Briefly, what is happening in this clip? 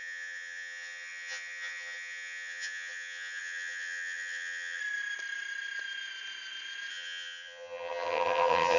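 Electric tongue jack motor on a travel trailer whining steadily as it lifts the trailer tongue, its pitch slowly sinking as it takes up the load and eases tension off the weight-distribution hitch's spring bars.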